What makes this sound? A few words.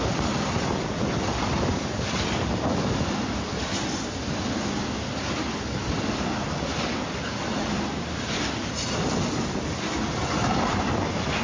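freight train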